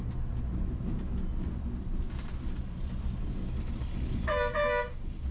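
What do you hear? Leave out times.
Volvo B11R coach's six-cylinder diesel engine running steadily under way, with road noise.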